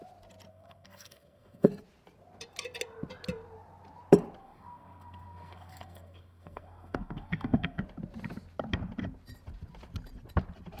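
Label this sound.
electric motor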